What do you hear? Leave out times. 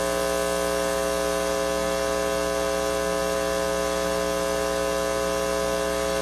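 Steady electrical hum in the sound system: a constant buzz of many steady tones over a faint hiss, unchanging throughout.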